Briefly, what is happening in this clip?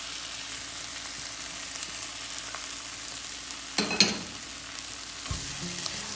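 Sliced onions and chopped tomato sizzling in coconut oil in a non-stick kadai.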